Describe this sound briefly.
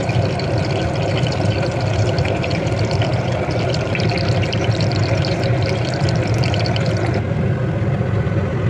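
Steady low kitchen hum.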